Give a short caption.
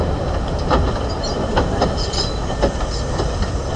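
Narrow-gauge steam locomotive Palmerston rolling past slowly, with a low rumble and irregular clicks of its wheels over the rails.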